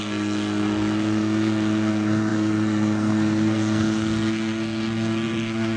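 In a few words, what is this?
buggy engine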